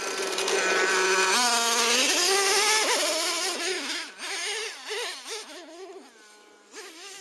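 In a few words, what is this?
RC nitro engine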